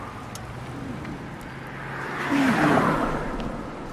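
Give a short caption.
City street traffic.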